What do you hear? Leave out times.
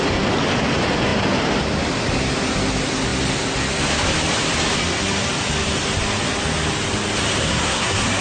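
Waterfall pouring over rocks into a pool: a steady rush of falling water, shifting slightly in tone a few times.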